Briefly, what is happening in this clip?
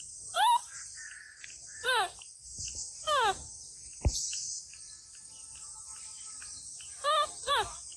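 Baby macaque giving about ten short, high-pitched squeaky calls that fall in pitch, mostly in quick pairs, over a steady high buzz of insects.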